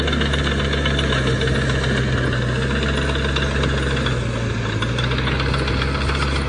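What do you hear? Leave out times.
Small crawler bulldozer's diesel engine running steadily under load as the dozer pushes soil. The engine note dips and recovers briefly a few times.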